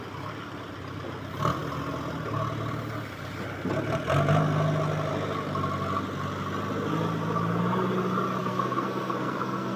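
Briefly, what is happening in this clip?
JCB backhoe loader's diesel engine running and revving up several times as it works.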